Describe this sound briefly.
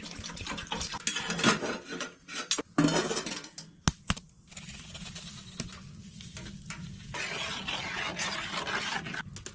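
Liquid poured into a steel pot on a wood stove.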